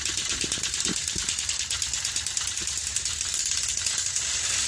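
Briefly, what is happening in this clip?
Battery-powered Thomas & Friends toy engine's motor and gears running as it drives along plastic track, a steady whirring with fast, even ticking.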